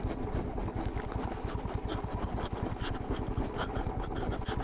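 Motorcycle engine running at low speed in a rapid, even chug while the bike rides over a rocky off-road track, with scattered small knocks and rattles.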